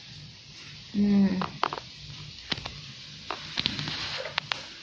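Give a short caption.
Metal chopsticks clicking and scraping against a ceramic bowl as instant noodles are stirred and lifted, in many short irregular clicks.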